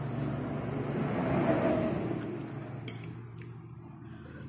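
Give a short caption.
A motor vehicle engine running as it passes.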